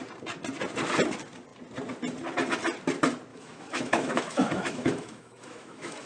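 Cardboard shoebox scraping and bumping on a tile floor while a cat paws and scrabbles underneath it: a run of irregular scratchy rustles and knocks.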